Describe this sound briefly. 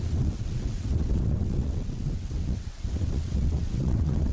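Strong wind buffeting the microphone.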